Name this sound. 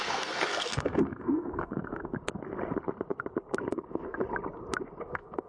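water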